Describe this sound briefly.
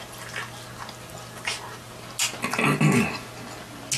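Close-up eating sounds.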